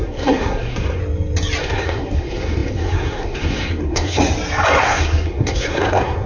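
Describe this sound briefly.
Metal spatula stirring and scraping a thin, watery curry in an aluminium kadhai, the liquid sloshing with each stroke. The strokes come in irregular bursts.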